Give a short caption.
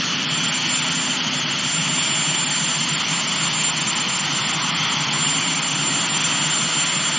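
Helicopter turbine engines running on the ground.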